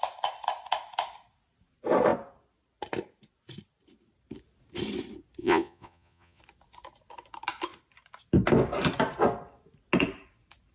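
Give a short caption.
Comandante C40 MK3 hand coffee grinder.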